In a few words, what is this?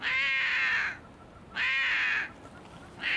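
lion cub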